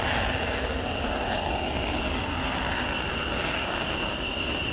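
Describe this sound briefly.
F-16 fighter's jet engine with a steady high-pitched whine.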